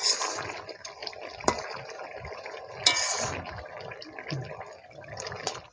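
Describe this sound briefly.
Pointed-gourd and prawn curry (potol chingri) boiling hard in a metal kadai, a dense steady bubbling.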